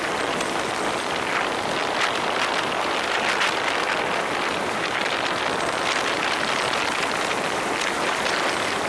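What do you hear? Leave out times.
Go-kart running on track at racing speed, heard onboard as a steady, noisy rush of the kart's running and wind, with no clear engine note.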